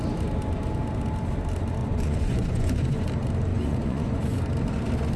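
Steady low rumble of road and engine noise inside a moving car, swelling slightly for about a second midway.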